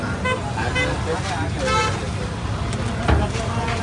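Street traffic with vehicle horns: two short toots about half a second and a second in, then a longer, brighter honk about two seconds in, over traffic noise and background voices. A low thump comes a little past three seconds.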